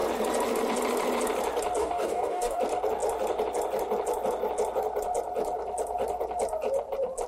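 Bernina 770 QE sewing machine running steadily at a slow speed, stitching a blanket stitch through wool appliqué, with a rapid ticking of the needle strokes. It stops just before the end.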